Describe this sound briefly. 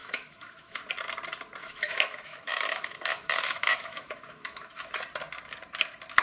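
Hard plastic body of a clockwork toy fire engine being handled and pried at by hand: irregular clicks, taps and scrapes, with a few sharper knocks.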